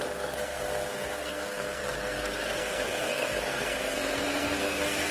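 Electric beater running steadily in a bowl of liquid sponge-cake batter of eggs, milk, oil, warm water and caster sugar, beating it until the sugar grains dissolve. Its hum rises slightly in pitch near the end.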